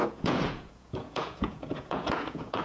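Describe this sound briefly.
Plastic lid of a rooftop cargo box being pressed down over a packed load to close it: several irregular thunks and clicks as the lid and latch are pushed.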